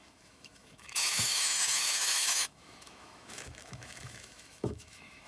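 Aerosol throttle body cleaner sprayed in one steady hiss of about a second and a half into the carbon-fouled bore of a throttle body, cutting off sharply; a short knock follows about four and a half seconds in.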